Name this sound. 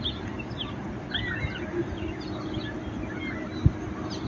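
bird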